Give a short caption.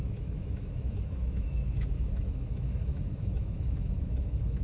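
A car driving, heard from inside the cabin: a steady low rumble of engine and road noise, with faint, evenly spaced light ticks over it.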